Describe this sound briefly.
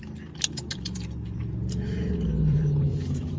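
Crunching and chewing of Pringles Harvest Blends multigrain crisps.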